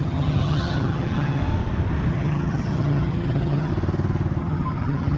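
Steady low rumble of street traffic with motorbike engines.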